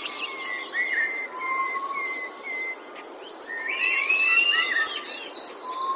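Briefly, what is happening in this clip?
Golden-naped finch calling.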